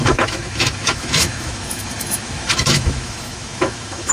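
Steel bolts and washers clinking and tapping as they are handled and set into bolt holes in the plastic top of a Decked drawer system. Several separate sharp clicks come at uneven times, the loudest about three seconds in.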